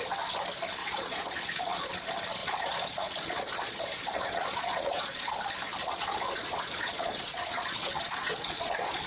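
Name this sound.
fountain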